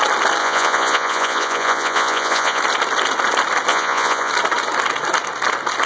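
Audience applauding and cheering at the end of a performance: dense, steady clapping that begins to fade near the end.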